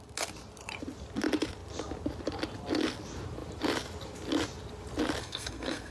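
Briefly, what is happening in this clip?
A person chewing a crisp cassava cracker (opak) with sugar syrup.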